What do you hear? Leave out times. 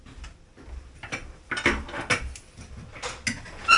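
Irregular clicks and knocks of hand work with tools and parts.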